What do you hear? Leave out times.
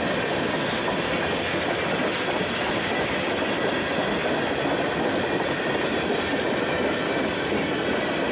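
Freight train of tank cars rolling past close by: a steady noise of steel wheels running on the rails, with faint high ringing tones above it.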